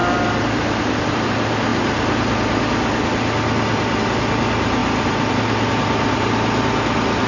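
Engine running at a steady pace, a loud continuous drone with a constant low hum. A brief wavering tone sounds over it at the very start.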